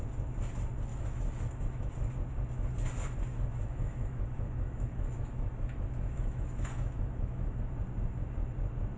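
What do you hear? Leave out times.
Steady low rumble of background noise.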